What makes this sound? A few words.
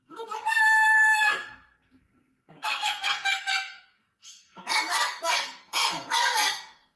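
macaw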